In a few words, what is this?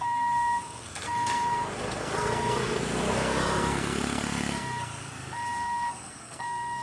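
crossing beeper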